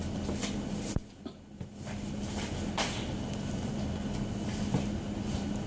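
A steady low hum under even background noise, broken by one sharp click about a second in and two fainter clicks later.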